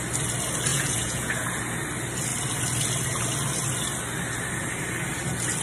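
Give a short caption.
Bathroom sink tap running while water is splashed onto the face to rinse off soap.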